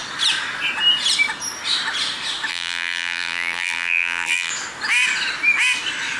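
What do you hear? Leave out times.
Small songbirds chirping and calling in a busy woodland chorus of many short, quick notes.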